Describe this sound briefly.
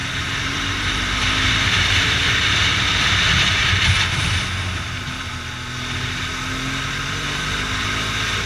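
Motorcycle engine under way at low speed, its revs rising and falling again and again, heard from a helmet camera.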